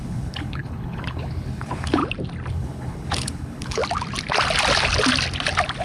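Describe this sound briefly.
Water lapping against a kayak hull with a few light knocks.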